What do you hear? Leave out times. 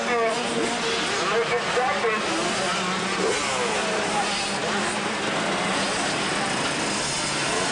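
Motocross bike engines revving up and down in pitch as riders take a jump on a dirt track, over a steady low drone.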